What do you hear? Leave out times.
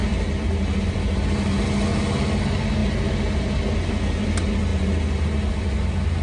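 Pontiac Trans Am's LT1 V8 running under way, heard from inside the open-roofed cabin.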